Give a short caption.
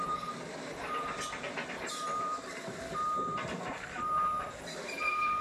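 Liebherr R922 LC tracked excavator's diesel engine running as the machine works, with a steady rumble.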